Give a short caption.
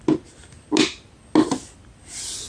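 Hands handling an iRobot Roomba 660 robot vacuum's plastic body: scattered clicks and knocks.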